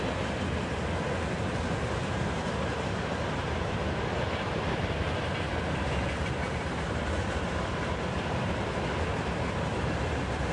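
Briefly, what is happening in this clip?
A VL80S electric locomotive hauling a freight train approaches, growing louder.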